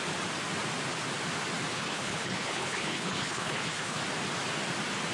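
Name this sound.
noise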